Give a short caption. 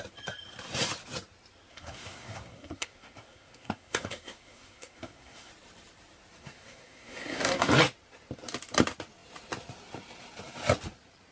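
Cardboard shipping box being cut open with a box cutter and its flaps pulled apart.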